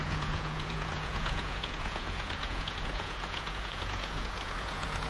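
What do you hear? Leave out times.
HO-scale model diesel railcars (KiHa 40 and KiHa 58 series) rolling along the track close by: a steady clattering rumble of wheels on rail with faint ticks and a low steady hum.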